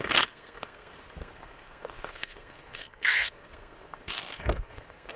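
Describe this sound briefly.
Machete blade forced into a palm stalk and splitting it open lengthwise to reach the palm heart: several short bursts of splitting and scraping.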